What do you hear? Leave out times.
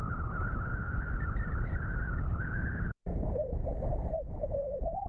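Lada Niva engine running at high revs as the car drives through snow, its pitch wavering, with heavy wind rumble on the microphone.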